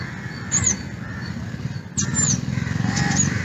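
A few short bird calls: one about half a second in, then several more in the second half.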